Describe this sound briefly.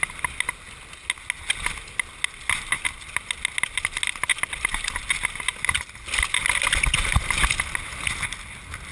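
Mountain bike ridden fast down a rough dirt trail.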